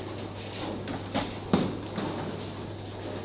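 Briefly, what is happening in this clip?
Bowling-alley noise: several sharp knocks and clatters of balls and pins on the lanes, over a steady low hum.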